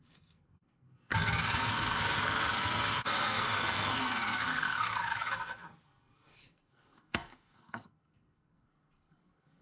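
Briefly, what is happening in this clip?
Electric food processor chopping onion, garlic, parsley and dill.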